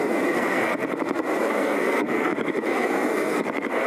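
Enemy machine-gun fire in three short bursts of rapid cracks, about one, two and three and a half seconds in, over a steady noisy hiss.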